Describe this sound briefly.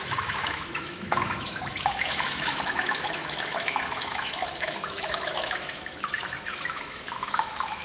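Water tap running into a ceramic washbasin.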